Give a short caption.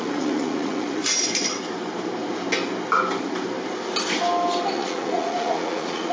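Steady restaurant room noise with scattered clinks and taps of chopsticks and utensils against ceramic bowls and a lacquered container at a sushi counter.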